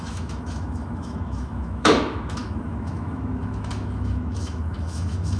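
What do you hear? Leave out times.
A whiteboard easel stand being set up by hand.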